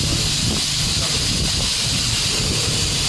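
Steady hiss with a low hum underneath, and a few faint knocks.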